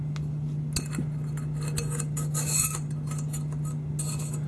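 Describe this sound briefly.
Metal AR-15 parts handled on a workbench, clinking and scraping.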